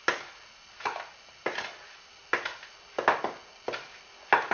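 A spoon stirring dry flour and semolina in a mixing bowl. It makes a string of short, sharp scrapes and knocks against the bowl, several a second at times and roughly one a second at others.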